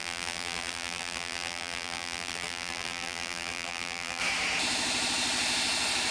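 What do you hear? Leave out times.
Sawmill band saw running steadily while it rips mango wood into boards: an even hiss over a low, constant machine hum.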